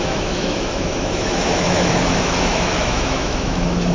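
Small surf breaking and washing up on a sandy beach, with wind buffeting the microphone; a low hum comes and goes underneath.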